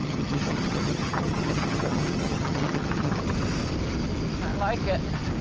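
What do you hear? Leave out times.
Steady, loud rumble of wind on a handlebar-mounted camera's microphone, mixed with tyre and bike noise from a mountain bike riding a dirt singletrack.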